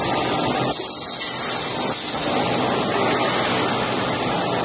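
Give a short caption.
Steady, loud industrial machinery noise, an even hiss-like din from a running roll-forming and servo-driven stacking line.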